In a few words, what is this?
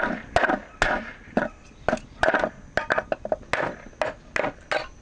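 hatchet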